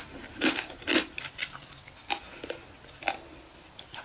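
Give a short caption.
Close-up crunching of a white chalk bar being bitten and chewed.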